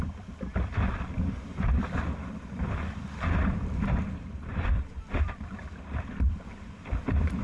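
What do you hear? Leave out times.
Whitewater rapids rushing around an open canoe, with a deep rumble and irregular splashes and knocks as waves and paddle strokes hit the boat.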